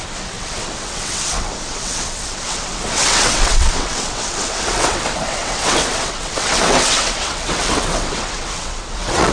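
Fabric rustling and swishing as a suit jacket is taken off, in several separate swishes, with a low thump about three and a half seconds in.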